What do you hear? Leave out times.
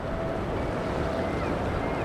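Steady low rumble of wind on the microphone over harbour water, with a faint steady hum.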